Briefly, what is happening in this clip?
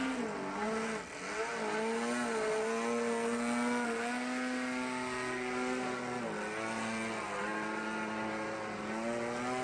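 Gasoline engine of a radio-controlled aerobatic model airplane running in flight, its pitch rising and falling again and again as the throttle is worked through the manoeuvres.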